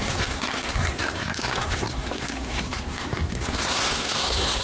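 Newspaper and a thin plastic shopping bag crinkling and rustling as a glass jar is unwrapped by hand, with a louder rustle about four seconds in.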